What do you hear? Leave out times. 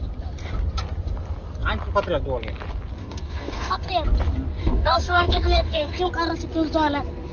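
Voices talking intermittently over a steady low rumble of wind on the microphone, with a few sharp clicks and knocks.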